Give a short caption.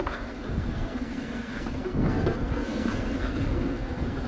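Mountain bike rolling fast down a dirt trail: steady wind rush on the microphone with tyre noise and the bike rattling, plus a few sharp knocks over bumps.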